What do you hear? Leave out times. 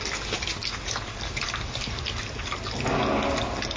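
Cats eating wet cat food from bowls: faint, quick wet clicks and smacks of chewing and licking.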